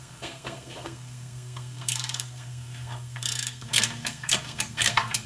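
Socket ratchet clicking in short, quick runs as manifold bolts are worked loose, with single clicks and knocks between. A steady low hum runs underneath.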